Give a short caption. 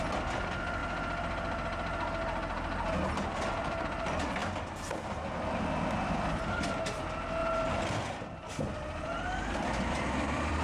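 Automated side-loader garbage truck running with a steady whine and scattered knocks and clanks.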